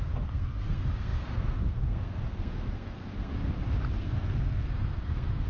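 Wind buffeting the microphone: a loud, fluttering low rumble throughout.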